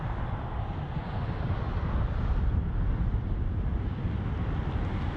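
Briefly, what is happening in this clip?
1991 Dodge Stealth R/T Turbo's twin-turbo 3.0-litre V6 accelerating.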